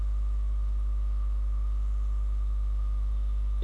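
Loud, steady low electrical mains hum in the recording, with a fainter, higher steady whine above it.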